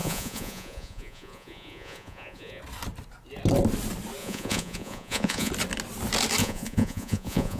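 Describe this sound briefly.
Cardboard box being opened and unpacked by hand: packing tape and cardboard tearing, with irregular rustles, scrapes and sharp snaps as the packaging is pulled apart.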